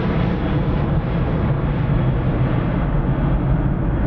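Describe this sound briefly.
Boeing 767-300 twin-jet airliner climbing out at takeoff thrust.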